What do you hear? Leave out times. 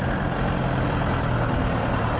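Claas Elios 230 tractor's diesel engine running steadily as the tractor moves about, its low drone holding an even pitch and level.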